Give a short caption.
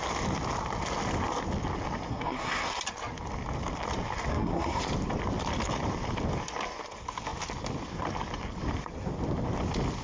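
Trek Slash 8 mountain bike rolling down loose rocky singletrack: tyres crunching over stones, with many quick rattles and clicks from the bike over the bumps.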